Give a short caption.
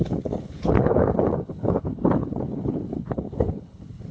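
A horse's hoofbeats on turf, an irregular run of dull thuds.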